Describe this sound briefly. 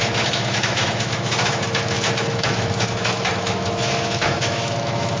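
Hydraulic mattress spring baler running with a steady hum while its ram crushes steel mattress springs, the coils cracking and rattling densely.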